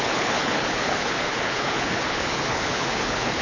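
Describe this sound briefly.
Choppy, wind-whipped sea washing against a rocky shore: a steady rushing hiss of surf.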